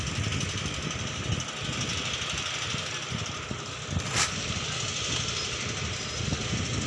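Steady low rumbling noise with one short sharp click about four and a half seconds in.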